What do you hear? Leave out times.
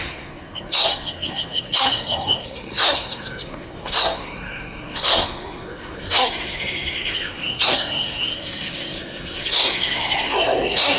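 Crocodile hatchlings calling.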